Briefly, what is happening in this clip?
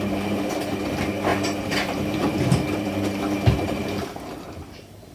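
Electra Microelectronic 900 front-loading washing machine turning its chevron drum during a wash, laundry tumbling inside.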